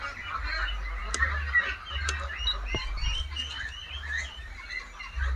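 A flock of Pekin ducks calling continually, with many short overlapping quacks, over a low rumble. A few sharp clicks come in the first half.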